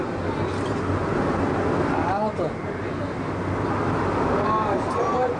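Penang Hill funicular railway car running steadily uphill on its rails: a continuous rumble with a low hum, entering a tunnel. Passengers' voices are mixed in.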